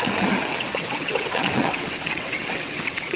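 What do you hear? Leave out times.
Water splashing as a man swims across a river.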